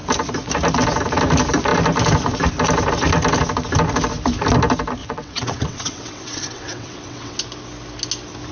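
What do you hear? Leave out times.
Hands and a tool working a new drain solenoid onto its metal bracket under a GE dishwasher: irregular clicks, taps and scraping of plastic and metal, in several short clusters.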